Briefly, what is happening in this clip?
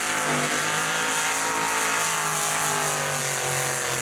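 Competition pulling tractor engines.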